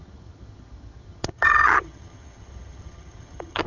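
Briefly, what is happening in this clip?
Two-way fire radio traffic through a Baofeng UV-5R scanner between transmissions.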